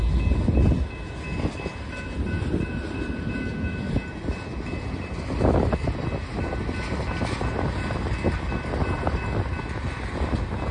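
Freight train cars rolling past: a steady low rumble with the wheels clicking over rail joints, and a louder clank about five and a half seconds in.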